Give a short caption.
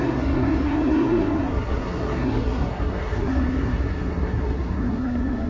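Diesel train engine running close by with a heavy rumble.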